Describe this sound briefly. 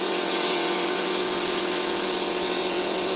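Air compressor running steadily, feeding the spray gun: a constant motor hum with a hiss that does not change.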